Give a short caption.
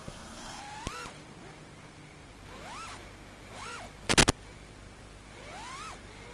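Small electric motors whining.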